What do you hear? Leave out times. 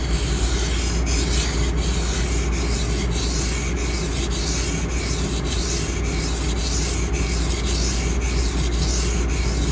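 Steel knife blade (154CM) being stroked back and forth on a Pride Abrasives 1000-grit water stone.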